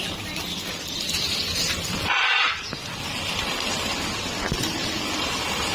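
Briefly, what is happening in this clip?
Water spraying onto a blue-and-gold macaw and its wire cage during its bath, a steady hiss. Short bird chirps come through it.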